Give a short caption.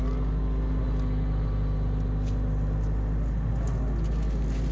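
New Holland Kobelco E50.2 mini excavator running steadily while working, its engine and hydraulics giving a constant low drone with a steady whine over it. A few sharp knocks come from the working arm and bucket.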